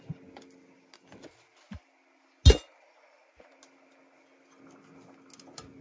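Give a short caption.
Blackberries tapping and rustling into a glass measuring cup from a wire mesh strainer.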